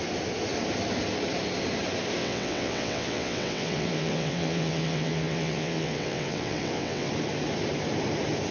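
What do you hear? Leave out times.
Boeing 737 MAX 8's CFM LEAP-1B turbofan engines running at low taxi power as the airliner rolls slowly onto its stand: a steady rushing jet noise with a thin high whine on top.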